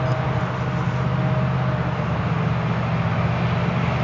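Krone Big X 770 forage harvester running steadily while chopping maize and blowing it into a trailer, a low, even engine drone with a faint steady whine above it; a tractor engine alongside adds to the drone.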